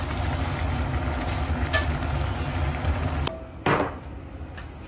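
A chive pancake frying in a pan, heard as steady frying noise over a low hum. About three and a half seconds in this gives way to quieter room tone, and a single sharp knock of dishware on a table follows.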